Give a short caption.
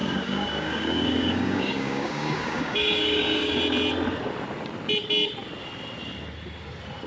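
Motorcycle engine and road noise while riding through city traffic, with vehicle horns sounding.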